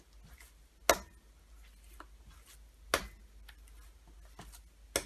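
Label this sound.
dough slap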